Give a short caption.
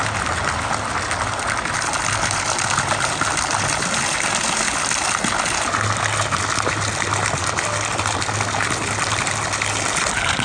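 A fountain's thin water jet splashing steadily into its stone basin, with a low hum underneath.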